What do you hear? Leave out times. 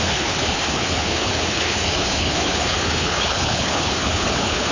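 Water pouring over a low concrete weir on a mountain stream: a steady, loud rushing.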